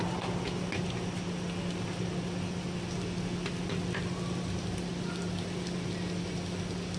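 Hands pressing and stretching oiled dough on a stone countertop: soft handling noise with a few light taps, over a steady low hum.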